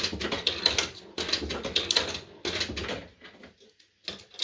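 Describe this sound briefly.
Pound coins fed one after another into a JPM Red Hot 6 fruit machine's coin slot, clinking and clattering through the coin mechanism as the credit builds. Coins also rattle in the hand and cup between drops. The sound comes as an uneven run of quick clatters with brief pauses.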